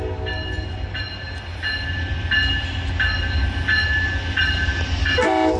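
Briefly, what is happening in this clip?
Amtrak GE P42DC diesel locomotive passing close by with its engine rumbling.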